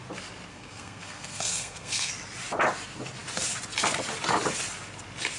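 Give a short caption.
Pages of a paper colouring book being turned and smoothed down by hand.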